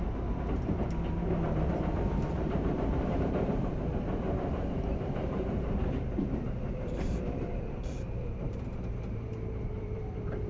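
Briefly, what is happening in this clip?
Tobu 10030 series electric train slowing down: its traction motor and gear whine falls steadily in pitch, with a couple of sharp clicks along the way.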